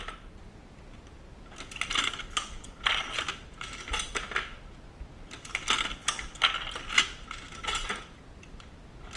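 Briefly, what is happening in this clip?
Dillon SL900 progressive shotshell reloading press being cycled by hand.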